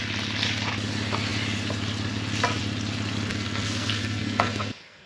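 Bacon sizzling in a frying pan over a campfire, a steady hiss with a few light clicks of a utensil in the pan. The sizzle cuts off suddenly about five seconds in.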